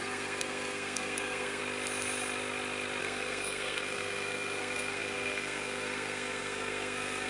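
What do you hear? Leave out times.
Steady mechanical hum of running aquarium equipment.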